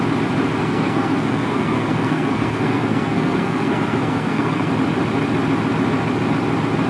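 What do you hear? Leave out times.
Diesel engine of a yard spotter truck idling steadily, running the hydraulics that tip up an end dump trailer's box.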